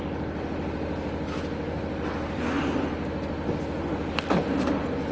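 Steady, low engine hum, with a couple of sharp clicks about four and a half seconds in.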